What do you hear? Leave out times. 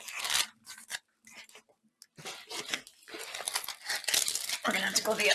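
Clear plastic film on a diamond-painting canvas crinkling and rustling as the canvas is handled and flipped over.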